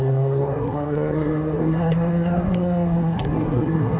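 Nissan Versa's 1.6-litre four-cylinder under full-throttle acceleration through its CVT, heard from inside the cabin: the engine note climbs in two steps over the first two seconds, then holds at one steady pitch while the car keeps gaining speed.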